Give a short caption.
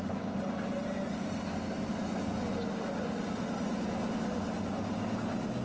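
A steady, low mechanical hum, like a running engine, with a deeper rumble that swells and fades several times.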